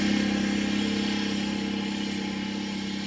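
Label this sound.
ATV engine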